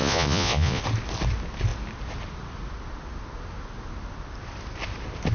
Sound effects > Human sounds and actions
walking run
Running in the forest
fast, forest, running, walk, walking